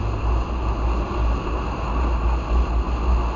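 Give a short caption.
Yamaha Fazer 250 motorcycle riding along a road: wind rushing over the microphone with engine and road noise.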